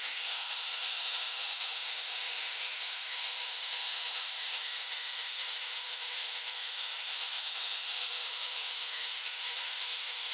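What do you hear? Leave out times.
Electric angle grinder running at a steady pitch, a thin metal spoon handle held against its spinning abrasive disc and ground with a continuous hiss.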